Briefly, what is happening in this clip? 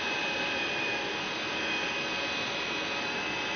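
Handheld hairdryer running steadily on its medium setting: an even rush of blown air with a thin, high motor whine, heating a LiPo battery's label to soften its adhesive.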